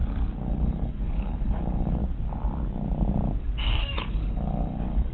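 Domestic cat purring softly in a rhythmic pulse of alternating breaths, with a short brighter scratchy noise about three and a half seconds in.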